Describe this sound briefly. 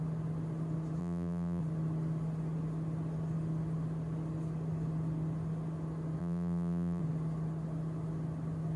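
Cabin noise of a small turboprop aircraft in flight, heard from inside the passenger cabin: a steady, loud propeller and engine drone with a strong low hum over a constant rumble.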